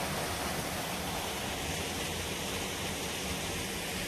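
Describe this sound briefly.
Small waterfall splashing into a rock pool.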